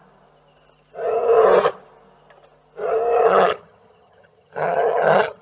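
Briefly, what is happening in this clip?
Lion roaring.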